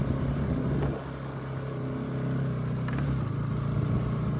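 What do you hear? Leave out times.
Bajaj Pulsar NS200's single-cylinder engine running steadily under load as the heavily loaded motorcycle climbs a rough, broken road.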